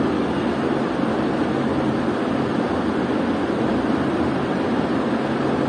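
Steady hiss with a faint low hum, unchanging throughout and with no distinct sounds standing out.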